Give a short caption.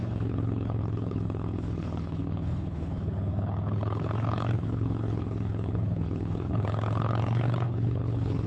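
2017 Harley-Davidson Road Glide Special's Milwaukee-Eight 107 V-twin running at highway speed.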